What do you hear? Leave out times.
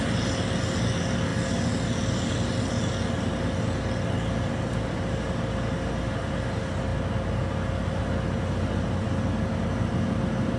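Combine harvester running with a steady engine drone.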